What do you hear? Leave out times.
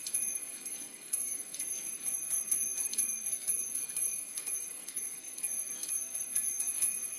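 Brass angel chimes, a Christmas carousel turned by the heat of its candles, ringing: the strikers on the turning angels tap the small bells in quick, irregular tinkling over steady, lingering high ringing tones.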